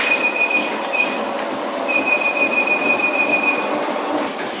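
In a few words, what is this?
treadmill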